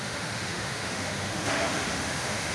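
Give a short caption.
Motor vehicles driving through floodwater: a steady rush of engine noise and splashing that grows louder as a motorcycle ploughs through close by, throwing up spray.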